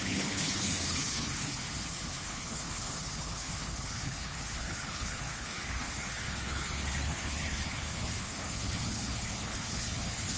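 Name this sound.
truck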